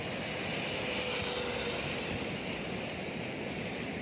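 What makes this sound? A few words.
river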